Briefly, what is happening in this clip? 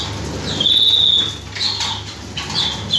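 A roomful of canaries let loose from their cages, calling in short, sharp chirps again and again with wings fluttering in between.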